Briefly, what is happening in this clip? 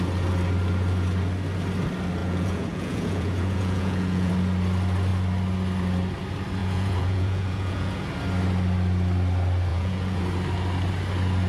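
Tracked rice combine harvester running at close range.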